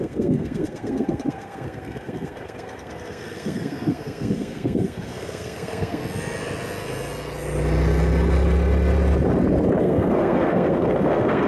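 Small motor scooter engines, among them a Genuine Roughhouse 50, buzzing as they ride along, with the pitch rising and falling. About seven seconds in, a louder, steady low rumble sets in and holds.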